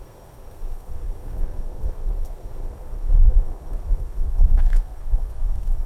Gunbarrel, Boulder, CO, USA - Night Dog Walk
Walking the dog in the park at night.
30 January